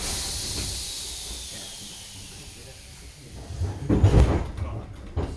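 Compressed air hissing from the DR1AMv diesel railcar's pneumatic system, loud at first and fading away over about three seconds. About three and a half seconds in comes a cluster of heavy thumps and knocks.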